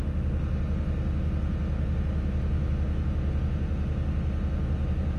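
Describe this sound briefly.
A Tadano all-terrain crane's diesel engine running steadily, heard from inside the operator's cab, its pitch dipping and rising a little as the hoist is worked to lower a load.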